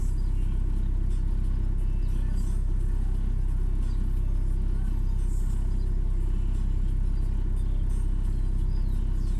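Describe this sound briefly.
A steady low rumble with faint high chirps here and there.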